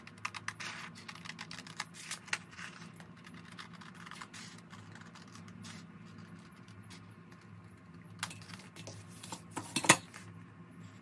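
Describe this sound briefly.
Scissors snipping through a sheet of printed paper, with the paper rustling and small clicks as it is handled.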